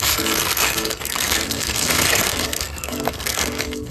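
Clear cellophane wrapping crinkling and crackling as hands pull it open, loudest for the first three seconds and easing near the end.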